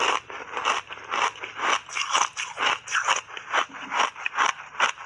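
Close-miked chewing of a mouthful of matcha-powdered ice chips: steady, rapid crunching, about three to four crunches a second.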